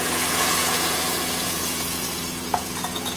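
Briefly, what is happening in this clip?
Water poured from a steel glass into a hot aluminium pot of half-cooked chicken and potatoes, splashing and hissing.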